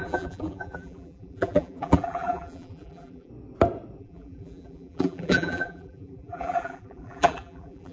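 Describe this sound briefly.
Glass jars and bottles being set down and handled on a granite countertop: a series of sharp, irregularly spaced knocks and clinks, some with a brief glassy ring.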